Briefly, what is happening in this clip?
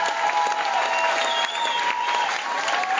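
Concert audience applauding and cheering, breaking out at once and holding steady, with long high whoops rising and falling over the clapping.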